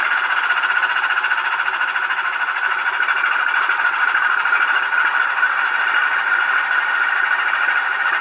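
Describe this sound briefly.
Diesel engine sound from the DCC sound decoder in a Heljan model of the North British diesel 10800, played through the model's small speaker.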